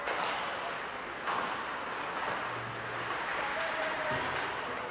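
Ice hockey in play: skates scraping across the ice with sharp knocks, the clearest about a third of a second and one and a half seconds in.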